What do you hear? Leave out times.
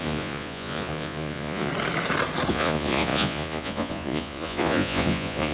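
Electrical arcing from detached overhead catenary wires shorting against a train's pantograph: irregular loud cracks and bangs, some in quick clusters.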